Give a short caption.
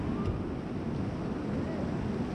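River rapids rushing and churning around an inflatable raft, with wind buffeting the microphone.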